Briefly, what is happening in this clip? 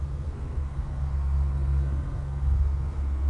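Steady low rumble with a light hiss: wind and propeller noise from a quadcopter in flight, picked up onboard and carried over the analog video link.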